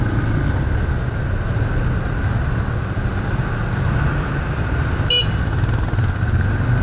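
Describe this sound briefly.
Yamaha XT225's single-cylinder engine idling quietly as a steady low rumble.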